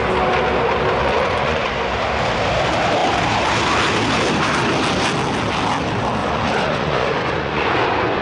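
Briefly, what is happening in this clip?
F-15E Strike Eagle's twin turbofan engines at high power in afterburner as the jet climbs away and maneuvers.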